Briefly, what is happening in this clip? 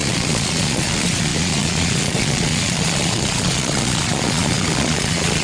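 Boat engine running steadily at speed, a constant low hum, mixed with water rushing past the hull through river rapids.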